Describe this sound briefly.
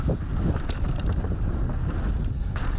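Downhill mountain bike descending a dirt trail at speed: tyre noise over packed dirt and roots, with frequent knocks and rattles from the bike as it hits bumps, and steady wind on the microphone.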